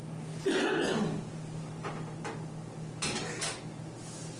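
Steady low room hum, with one short, loud scuffing noise just under a second in, followed by a few light taps and clicks: people shifting and handling things at the table.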